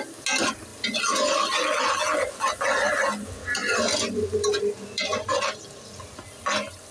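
Metal ladle stirring and scraping sliced onions frying in hot oil in an aluminium pot, in irregular strokes over a sizzle: the onions being sautéed at the start of a curry.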